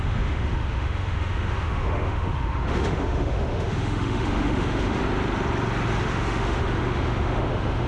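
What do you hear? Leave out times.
Honda Super Cub C125's single-cylinder engine and exhaust running steadily under way, over a continuous rushing noise.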